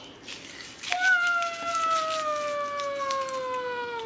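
A child's voice holding one long, drawn-out note from about a second in, sliding slowly down in pitch for about three seconds, preceded by a few faint clicks.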